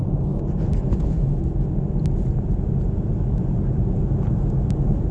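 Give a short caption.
A steady low rumble, with a few faint clicks over it.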